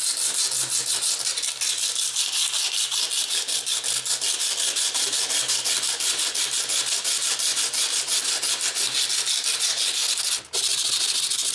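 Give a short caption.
Sandpaper rubbed quickly back and forth over the metal of an antique areca nut cutter, taking off rust: a fast, even rasping, broken by several short pauses.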